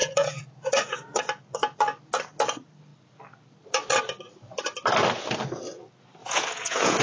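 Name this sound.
can opener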